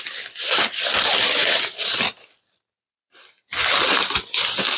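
Folded camping cot being pushed into its fabric carry bag: the bag rustles and scrapes in two bursts with a pause between, with a few dull knocks from the cot frame.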